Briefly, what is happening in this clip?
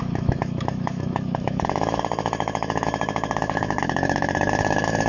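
Yamaha RX two-stroke single-cylinder motorcycle engine running with a fast, even popping pulse as the bike rides over a gravel track.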